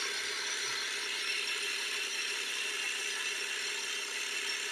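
Portable 12-volt air compressor (tire inflator) running steadily with a fast, even pulsing, pressurising a portable fuel tank to push the fuel through a hose into a truck's tank.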